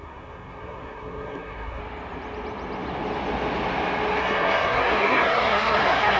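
PKP EP09 electric locomotive and its intercity passenger coaches approaching and passing, the rolling noise of wheels on rails growing steadily louder as the train goes by. A thin steady hum runs under it until about a second before the end.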